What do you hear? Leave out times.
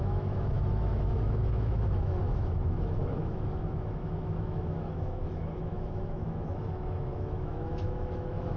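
Scania CK280UB city bus (Scania Citywide LE) with its 280 hp five-cylinder diesel running under way, with a whine that rises slowly in pitch as it gathers speed.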